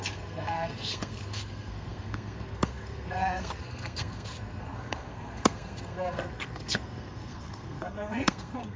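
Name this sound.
tennis racket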